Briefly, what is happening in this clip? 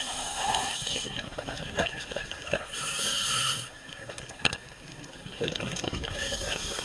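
Scuba regulator breathing heard underwater through the camera.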